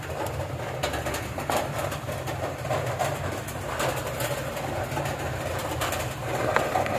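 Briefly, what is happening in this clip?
Pigeons cooing in the background over steady room noise.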